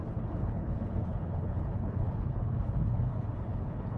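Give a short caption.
Mercedes-Benz W220 S500 on the move, a steady low rumble of its 5-litre V8 and tyres on the road, heard from inside the cabin.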